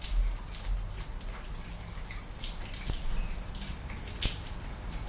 Nice clear raining drops recording on the balcony. In the middle of recording, there are interesting narrow drops falling into the big plastic pot for watering the flowers.
Slovenija, July 2020